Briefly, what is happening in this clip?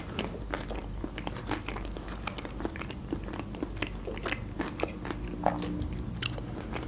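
A woman chewing a mouthful of sushi roll close to the microphone: a steady run of small mouth clicks and smacks.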